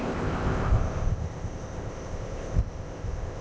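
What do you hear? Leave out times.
Airstream astronaut van motorhome driving past, a steady rush of engine and road noise.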